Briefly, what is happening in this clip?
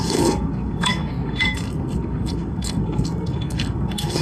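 Close-up eating sounds of instant noodles: chewing, with a few longer slurps of noodles off a spoon, and many short clinks of a metal spoon against a ceramic bowl.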